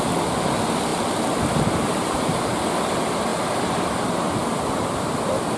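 Heavy surf breaking and washing ashore in a steady rush, with wind on the microphone.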